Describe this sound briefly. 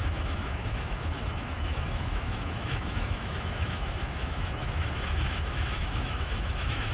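Steady high-pitched chorus of insects buzzing, with a low rumble of wind on the microphone underneath.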